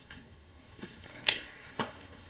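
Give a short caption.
Hand ratchet clicking in short irregular runs while the brake master cylinder's mounting nuts are tightened down.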